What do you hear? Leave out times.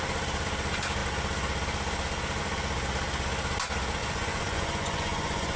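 Small engine driving a water-well drilling rig runs steadily, with a few sharp metallic clinks as the drill pipe is handled with a wrench.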